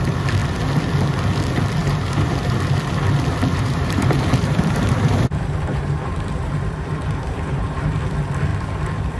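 Bearing test rig running: small DC gear motors turning a loaded shaft on 3D-printed BB ball bearings, a steady whirring hum with faint crackle. The sound changes abruptly about five seconds in, losing much of its hiss.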